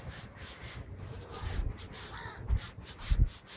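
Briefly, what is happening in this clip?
Crows cawing in a string of short, harsh calls.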